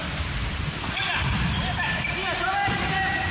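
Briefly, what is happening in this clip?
Indoor basketball play on a wooden court: the ball bouncing and players' footfalls.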